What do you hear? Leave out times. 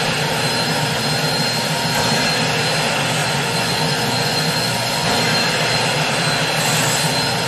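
Carpet-cleaning extractor running, its wand drawn across a wet wool rug, sucking up water in a steady rush of air with a thin high whine.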